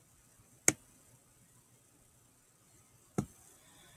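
Two sharp computer mouse clicks, about two and a half seconds apart, against a quiet background.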